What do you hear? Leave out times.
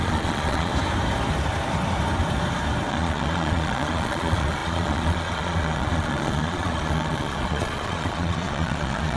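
A Standard Corporation combine harvester mounted on a John Deere tractor runs steadily as it cuts and threshes rice paddy.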